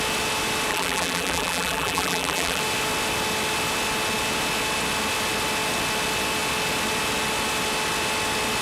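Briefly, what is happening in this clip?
Electric motor and propeller of a Skywalker FPV plane humming in flight over a loud steady hiss.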